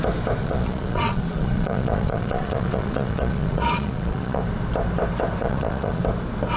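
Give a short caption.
Chinese cleaver slicing garlic cloves on a cutting board.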